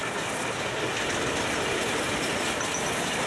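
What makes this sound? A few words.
steam train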